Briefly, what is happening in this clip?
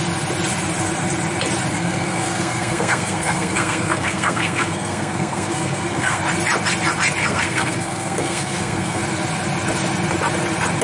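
Metal spatula stirring and scraping thick masala and boiled eggs in a kadai while the masala fries.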